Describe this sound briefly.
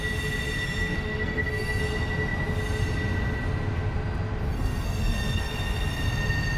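Freight train rolling past: a steady rumble with high, held wheel squeal tones.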